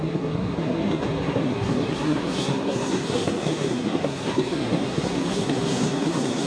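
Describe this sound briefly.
Seoul Subway Line 4 electric commuter train running on the track: steady wheel-and-rail noise with clickety-clack over the rail joints.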